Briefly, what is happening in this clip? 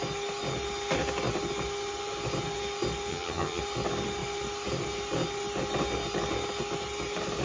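Electric hand mixer beating eggs and softened butter in a mixing bowl.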